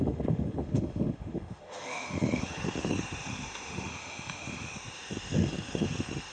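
A power drill's motor starts about one and a half seconds in, its whine rising briefly and then running steadily. Irregular low thuds sound throughout.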